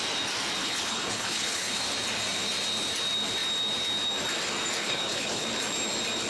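Automatic pillow-type packaging machine running at about 135 packs a minute: a loud, steady mechanical clatter with a thin high whine over it.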